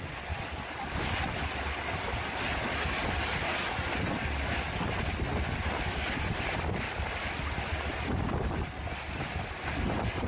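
Wind buffeting the microphone in repeated gusts over the rush of choppy water along the hull of a moving boat, with a low steady rumble underneath.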